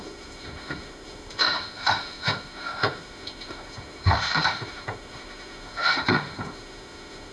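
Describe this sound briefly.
Scattered knocks and clinks of hands and tools handling a booster pump on a stainless-steel deck, about eight separate strikes.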